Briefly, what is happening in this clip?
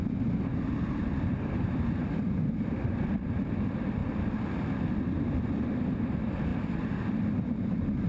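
Freefall wind rushing over a skydiver's camera microphone: a loud, steady, deep rumbling rush.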